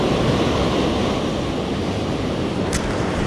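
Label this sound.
ocean surf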